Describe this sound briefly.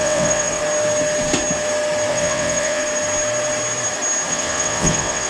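Bagless Dyson cylinder vacuum cleaner running steadily: an even rushing hum with a steady high whine over it, and a few brief clicks.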